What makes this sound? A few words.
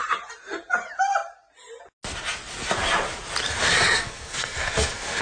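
laughter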